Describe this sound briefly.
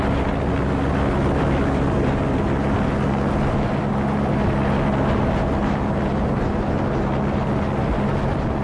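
Airbus H125 helicopter's turbine and main rotor running at takeoff power as it lifts off and gathers speed, picked up by a camera on the skid.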